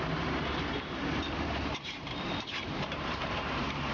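Roadside traffic noise, with a motor vehicle engine running steadily close by.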